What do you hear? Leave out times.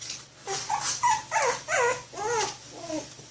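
Five-week-old bichon frise puppies at play, giving many short, squeaky little growls and yips that rise and fall in pitch, with a few light clicks.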